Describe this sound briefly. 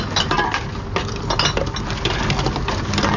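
Aluminium cans and plastic and glass bottles clinking as they are handled and pushed one after another into a TOMRA reverse vending machine.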